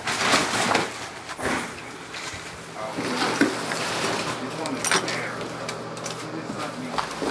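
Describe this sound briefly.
Plastic bags, paper and cardboard rustling and crackling as hoarded trash is handled and sorted by hand, with many short crackles and knocks.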